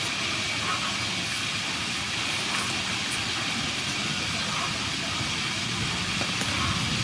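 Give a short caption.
Steady outdoor hiss with faint, irregular scraping ticks of a hand vegetable peeler stripping the skin off a cucumber.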